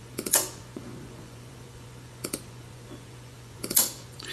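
Band-switching relays in a Ten-Tec Pegasus transceiver clicking sharply twice, about half a second in and again near the end, each just after a soft computer mouse click. The relays are the sign that the radio is setting up its filters for the newly selected band. A faint steady hum sits underneath.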